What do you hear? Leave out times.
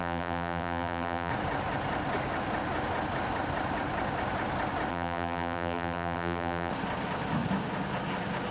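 Two-stroke chainsaw running and cutting through a spruce trunk.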